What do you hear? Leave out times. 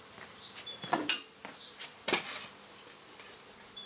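Steel G-clamps being handled and screwed onto a wooden workbench: scattered clicks, knocks and clatters of metal against wood and metal.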